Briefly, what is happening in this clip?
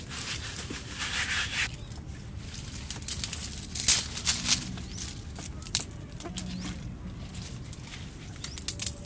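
Small wood fire crackling under a clay cooking pot, irregular sharp snaps, with dry twigs and leaves rustling as they are pushed into it.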